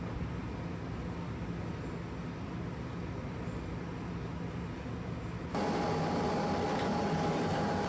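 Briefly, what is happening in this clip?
Bandsaw running and cutting through a pale wood blank fed along its fence, a steady sawing noise that changes abruptly several times.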